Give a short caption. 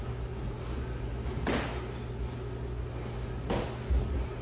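Sparring strikes landing.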